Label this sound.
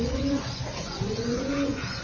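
dove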